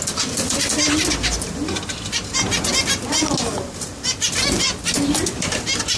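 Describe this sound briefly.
A group of zebra finches chirping.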